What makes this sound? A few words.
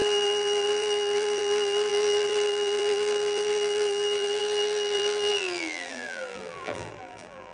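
shop vacuum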